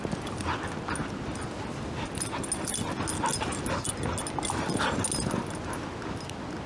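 Two dogs play-fighting in snow: dog vocal sounds and scuffling, with a flurry of short sharp sounds through the middle, loudest about two-thirds of the way through.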